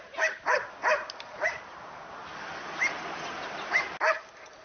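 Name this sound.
dog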